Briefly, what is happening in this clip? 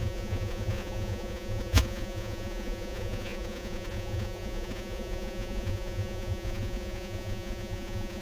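Steady electrical hum with a layer of hiss: the recording's background noise, with no other sound.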